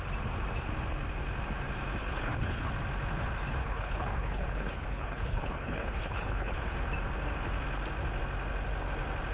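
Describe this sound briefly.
Vehicle driving along a dirt track, heard from a camera on its bonnet: a steady engine and road rumble.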